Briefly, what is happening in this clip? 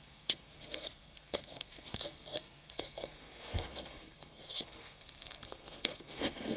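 Cling film crinkling and a plastic tub clicking and knocking as it is handled, a film-wrapped clip-lid food container.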